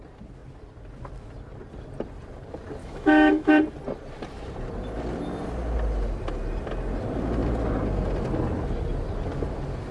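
A vehicle horn gives two short toots in quick succession, followed by the low rumble of road traffic that grows louder.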